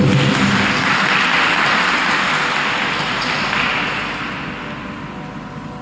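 Audience applauding a figure skating performance, the clapping fading away over several seconds.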